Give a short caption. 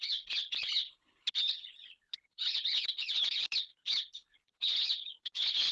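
Indian ringneck parakeets giving rapid high-pitched chirping chatter during mating.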